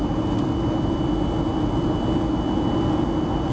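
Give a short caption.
Jet airliner cabin noise beside an underwing turbofan engine while climbing: a steady, loud roar with a thin, steady high whine above it.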